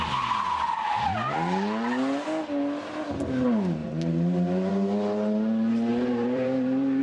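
BMW 3 Series rally car at full throttle through a corner, with tyre noise. The engine note falls sharply about a second in and again near four seconds, recovering each time. Then it climbs steadily as the car accelerates away.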